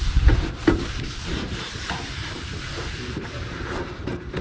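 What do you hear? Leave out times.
Paper towel rubbing over the 1966 Mustang's interior rear panel as it is wiped dry.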